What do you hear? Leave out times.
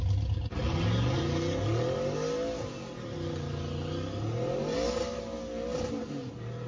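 Duramax turbodiesel pickup engine heard from inside the cab.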